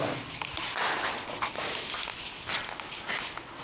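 Footsteps on a hard floor, with irregular scuffs and sharp knocks.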